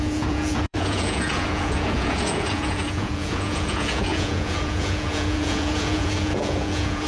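Steady machine noise of a forging shop: a constant hum over low rumble and irregular rattling, with a few light metallic clinks as forged steel clutch-gear blanks are set on a steel turntable. The sound cuts out for an instant about half a second in.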